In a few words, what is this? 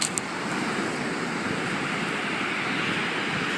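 ocean waves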